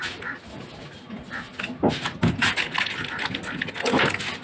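Plastic epoxy jars and a steel spatula being handled on a table: clicks and clatter, with two sharp knocks close together about two seconds in.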